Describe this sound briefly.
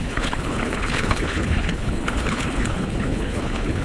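Mountain bike riding fast down a dirt singletrack: a steady rush of wind over the camera microphone with the tyres rumbling on the dirt and many sharp knocks and rattles as the bike goes over rough ground.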